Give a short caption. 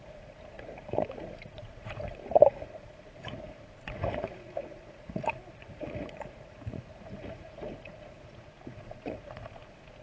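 Underwater noise picked up by a camera beneath the surface: a steady hum with frequent short, irregular knocks and pops.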